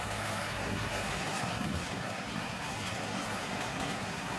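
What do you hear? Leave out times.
Case 90XT skid steer's four-cylinder diesel engine running steadily as the machine drives and turns on gravel.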